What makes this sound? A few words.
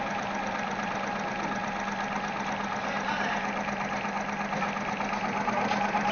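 sewing machine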